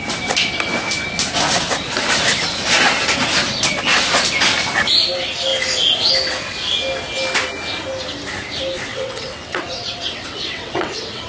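Knife scraping and shaving the ridged skin off a ridge gourd in short quick strokes, with birds chirping around. In the middle a bird repeats a short note about twice a second, and two sharp clicks come near the end.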